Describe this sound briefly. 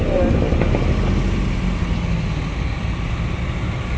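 Steady low road-traffic noise from passing vehicles.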